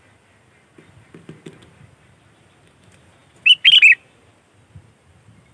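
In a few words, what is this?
bulbul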